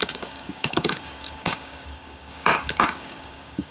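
Computer keyboard keys clicking: a quick run of keystrokes at the start, then scattered single key clicks, the loudest a little under three seconds in.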